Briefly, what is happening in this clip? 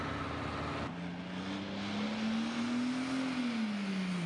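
Pro stock pulling tractor's turbocharged diesel engine running at full throttle under load while pulling the weight sled.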